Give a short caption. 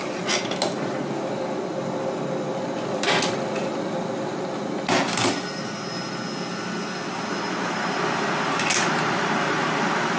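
Kitchen knife chopping through a sea snake's body on a plastic cutting board: several sharp knocks of the blade meeting the board, some in quick pairs, over a steady low hum.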